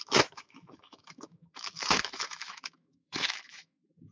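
Foil trading-card pack wrapper crinkling as it is torn open and crumpled by hand, in a few separate bursts.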